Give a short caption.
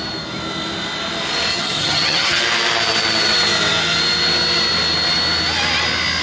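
Eachine E129 mini RC helicopter's electric motor and rotors whining in flight, the pitch wavering up and down with the throttle.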